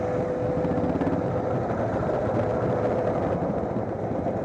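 Several Royal Enfield single-cylinder motorcycles running together as the group moves off at low speed: a dense, steady rumble of many engines, with a thin held tone over roughly the first second and a half.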